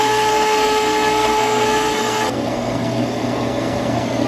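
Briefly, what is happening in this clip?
Router spinning a quarter-inch spiral bit in a router table, a steady high whine as it cuts Baltic birch plywood.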